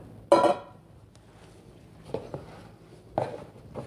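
Grated green papaya, salted and wet, being squeezed and kneaded by gloved hands in a plastic bowl: soft, irregular squishes as the juice is pressed out.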